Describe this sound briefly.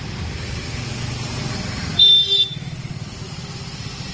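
Steady street and engine rumble.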